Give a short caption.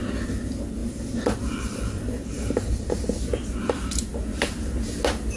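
Small clicks and taps from hand work inside an opened smartphone: fingertips pressing internal parts into place and a small precision screwdriver working a tiny screw in the metal frame. A scattering of light ticks, with three sharper clicks.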